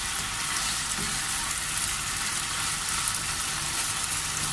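String beans and pork belly sizzling steadily in a frying pan of soy and oyster sauce while being stirred with a wooden spatula.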